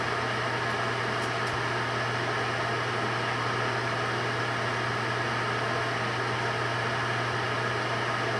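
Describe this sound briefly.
Microwave oven running.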